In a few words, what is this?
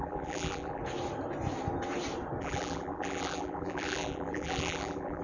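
hand rubbing leaf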